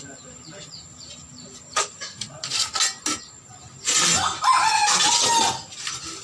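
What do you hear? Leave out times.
A bolo knife working bamboo strips. First scattered clicks.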